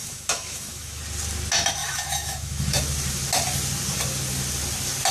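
Diced vegetables being stirred in a stainless steel frying pan, the utensil scraping and knocking against the pan about six times, over a steady sizzle.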